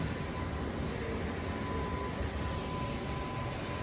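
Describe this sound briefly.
Steady machine-shop noise.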